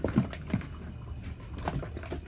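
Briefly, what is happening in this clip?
Caught featherback fish flapping and splashing in water, mixed with irregular knocks of a plastic crate being handled over a plastic basin.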